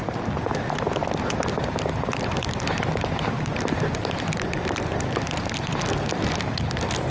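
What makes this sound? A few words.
snow on camera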